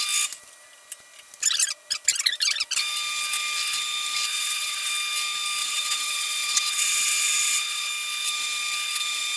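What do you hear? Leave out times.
Drill press running with a steady high-pitched whine while a Forstner bit bores overlapping holes to clear out a mortise in a wooden workbench leg.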